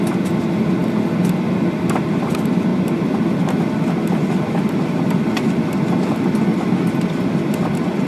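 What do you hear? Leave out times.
Cabin noise of a Boeing 737 taxiing after landing: a steady low rumble from the engines at idle and the rolling aircraft.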